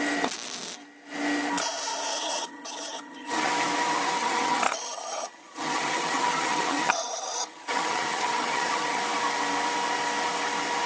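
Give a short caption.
Wire-feed (MIG-type) welder laying welds on steel frame tubing.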